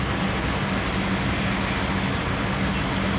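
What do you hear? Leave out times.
EMD GP38-2 diesel locomotives' 16-cylinder prime movers working under throttle, a steady, loud low drone as the units pull along the track.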